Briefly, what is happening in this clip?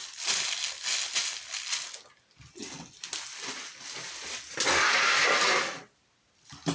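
Plastic wrapping crinkling and rustling as it is handled.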